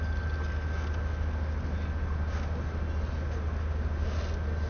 Ponta delgada, Azores-Portugal, marina sounds
Ponta Delgada, Azores, marina, waves, water, boats, creaking sounds
30 October